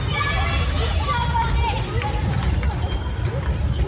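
Voices talking in the background, faint and off-mic, over a constant low rumble.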